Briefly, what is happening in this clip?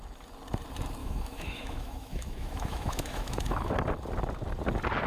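Wind buffeting the helmet or chest camera's microphone over the rumble of a 2021 Polygon Siskiu T7 mountain bike's tyres and frame on a dirt trail.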